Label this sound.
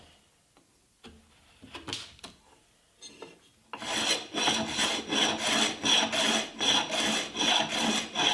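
hand plane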